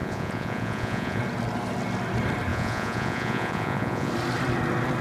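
Racing hydroplane boat's engine running with a steady drone that grows gradually louder.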